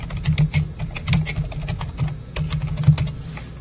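Typing on a computer keyboard: a quick, irregular run of key clicks, with one louder keystroke a little after three seconds, after which the typing stops.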